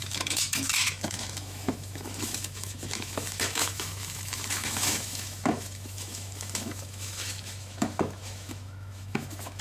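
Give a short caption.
Plastic shrink-wrap on a cardboard box being slit with a snap-off utility knife and peeled away.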